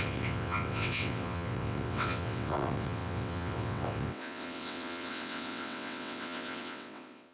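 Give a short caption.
A metal spoon clinking and scraping against a small metal bowl and the pan's rim as garlic-ginger paste is knocked into frying onions, over a steady low kitchen hum.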